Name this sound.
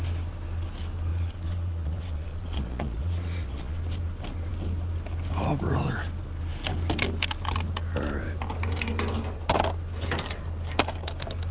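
fan parts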